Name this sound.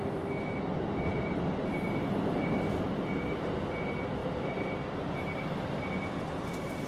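reversing alarm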